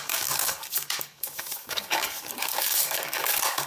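Clear plastic toy packaging crinkling and crackling as it is handled and squeezed, in irregular bursts of crackles.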